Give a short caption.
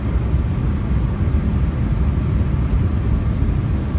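Steady low rumble of cockpit noise aboard an Airbus A321neo during pushback.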